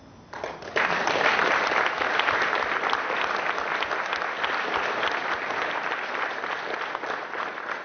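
Audience applauding after a sung solo, breaking out suddenly about half a second in as dense clapping and slowly dying away near the end.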